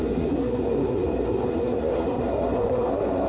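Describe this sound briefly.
A steady low drone made of several held tones.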